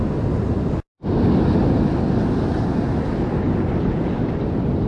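Surf breaking and washing over rocks, with wind rumbling on the microphone. The sound cuts out completely for a moment about a second in.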